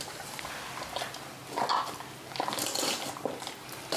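Brown bear cub eating cottage cheese from a bowl with its muzzle in the bowl: chewing and mouth noises in irregular bursts, the loudest about two seconds in.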